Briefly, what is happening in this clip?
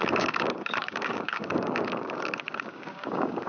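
Wind rumbling on the microphone over a five-a-side game on artificial turf, with scattered sharp knocks from kicks and footsteps.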